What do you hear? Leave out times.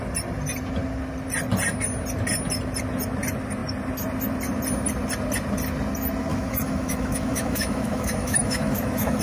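Komatsu hydraulic excavator working soil.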